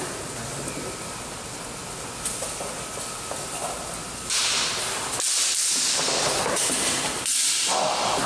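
Armoured fencers working a longsword drill on gym mats: shuffling footsteps, rustling armour and padding, and a few sharp knocks of steel, with a laugh near the end.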